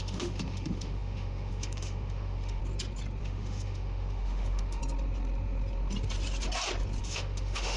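Concrete-casting work: a steady low machine hum under scattered clinks and knocks of metal pans and shovels, with two longer scrapes of a shovel through wet concrete near the end.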